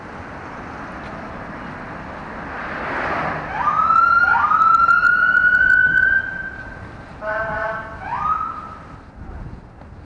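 A siren: two quick rising whoops about three and a half seconds in that go into one held, slowly rising wail lasting about three seconds, then a short horn-like blast and one last brief whoop near the end. It is preceded by a swell of passing-traffic noise.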